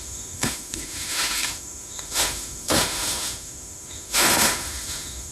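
Machete chopping weeds among chili plants: two sharp strikes about two seconds apart and a softer one between them, then a brief swish of cut vegetation about four seconds in. A steady high insect drone runs underneath.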